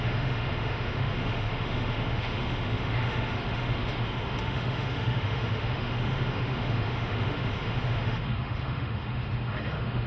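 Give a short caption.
A steady low mechanical hum throughout.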